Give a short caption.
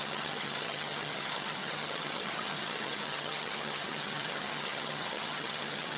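Steady rush of flowing water from a mill brook spilling over a small cascade.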